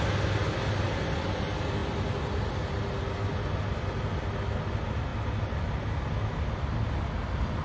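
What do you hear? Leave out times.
Heavy tow trucks driving past one after another, a steady low engine rumble with road noise.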